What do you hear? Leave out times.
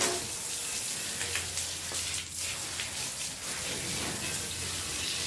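Water from a garden hose.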